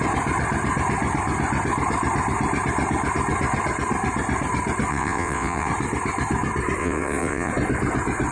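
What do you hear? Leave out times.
18 HP diesel engine running steadily under load, driving a water pump through a long shaft, with a rapid, even firing beat.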